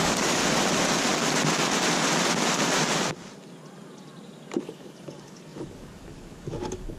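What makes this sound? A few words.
rain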